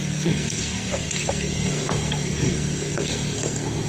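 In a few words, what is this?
screwdriver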